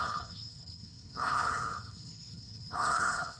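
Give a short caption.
Great Egret calling.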